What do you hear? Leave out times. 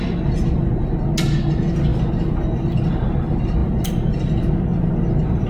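Steady low hum.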